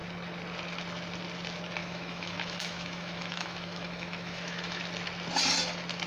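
Marinated paneer cubes deep-frying in hot oil: a steady sizzle with scattered crackles, and a brief louder burst of sizzling a little past five seconds in. A steady low hum runs underneath.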